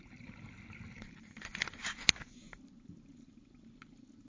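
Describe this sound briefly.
Scuba diver breathing through a regulator underwater.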